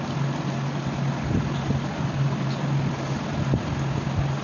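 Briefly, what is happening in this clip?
A steady low mechanical hum with a rushing noise over it, unchanging throughout, with faint small clicks scattered on top.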